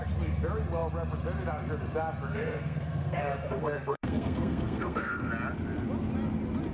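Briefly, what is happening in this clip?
Drag-race cars' engines running and revving in the staging lanes.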